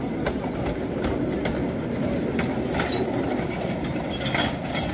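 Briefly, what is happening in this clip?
1928 Orenstein & Koppel narrow-gauge steam locomotive running slowly past.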